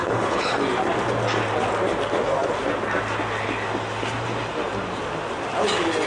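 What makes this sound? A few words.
horse hooves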